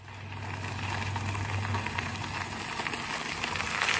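Bicycles rolling along a gravel road: a steady hiss of tyres with faint scattered ticks, over a low hum that fades after about two seconds.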